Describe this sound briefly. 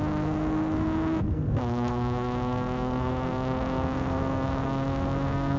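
1995 BMW M3's straight-six at racing speed, heard right at the tip of its 2.5-inch Bimmerworld race exhaust.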